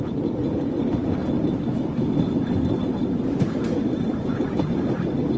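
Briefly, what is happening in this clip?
Small rail cart's steel wheels rolling along a narrow-gauge track, a steady loud rumble with rattling from the rails.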